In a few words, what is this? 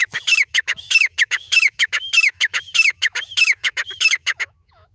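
francolin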